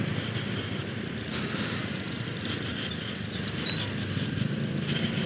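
Honda Beat Street motor scooters riding slowly in a group, a steady low engine hum with road and wind noise. Two faint short chirps about four seconds in.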